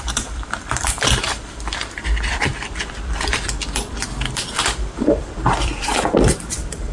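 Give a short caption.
Clear plastic binder sleeves and paper cards being handled, crinkling and rustling, with scattered light clicks and taps.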